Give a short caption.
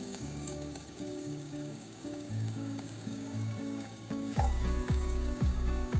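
Chopped onion sizzling in hot oil in a stainless steel pot, stirred with a wooden spatula that knocks against the pot again and again.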